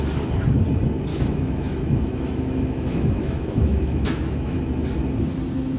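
Stockholm metro C14 (Cx) carriage braking, heard from inside: a steady low running rumble with the brakes squealing. Near the end comes a loud hiss of compressed air blowing out.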